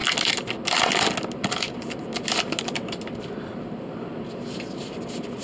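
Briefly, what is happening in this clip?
A foil Magic: The Gathering booster pack wrapper being torn open and crinkled by hand.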